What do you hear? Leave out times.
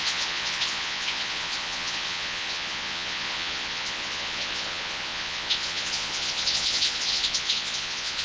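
Heavy rain falling in a steady hiss.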